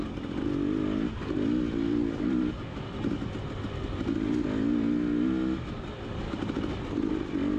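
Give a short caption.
KTM 300 XC-W two-stroke single-cylinder dirt bike engine, revving up and down as the throttle is worked on and off over the trail.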